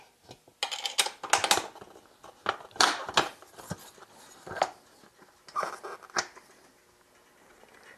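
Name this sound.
ratchet wrench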